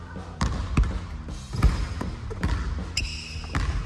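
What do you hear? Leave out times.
Basketball bouncing on a hardwood gym floor: a handful of irregular thuds.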